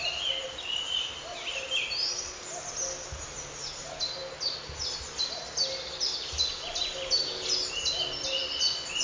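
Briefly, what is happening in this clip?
Several songbirds singing over one another in a spring chorus of high, twittering phrases.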